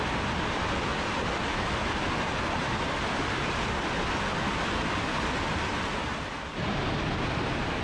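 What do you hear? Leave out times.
Waterfall.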